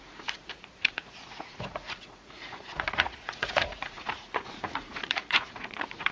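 Pages of a glossy paper catalog being flipped and rustled by hand: an irregular run of papery flicks and crackles, with a few sharper snaps as pages turn.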